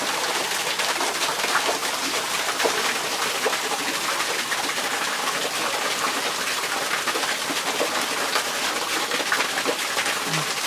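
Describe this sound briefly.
Waterfall splashing steadily onto rocks: a dense, even hiss of falling water.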